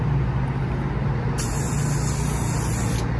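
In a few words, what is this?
spray can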